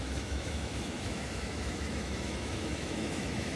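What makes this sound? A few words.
freight train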